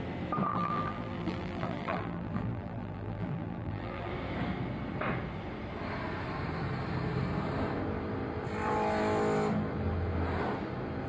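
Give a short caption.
Automatic-feeding CNC wood lathe turning a wooden blank: a steady machine hum with a few steady tones under the noise of the cutter shaving the wood. The loudness swells and drops several times as the tool works along the piece.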